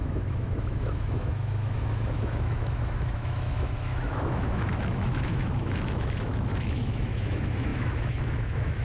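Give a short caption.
Heavy wind buffeting on the microphone of a camera mounted on a moving sport motorcycle, with the bike's engine running underneath at a steady cruise.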